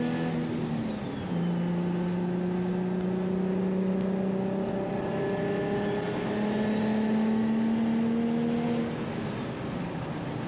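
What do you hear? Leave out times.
Single-turbo Nissan 350Z's 3.5-litre V6 heard from inside the cabin, pulling hard several times. The engine pitch climbs through each pull and drops away at each shift or lift, with easier running between. A faint high whine rises and falls along with each pull.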